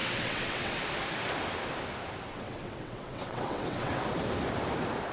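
Surf breaking and washing over a shingle beach: a steady hiss that eases about three seconds in.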